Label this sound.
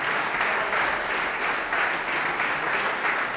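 applause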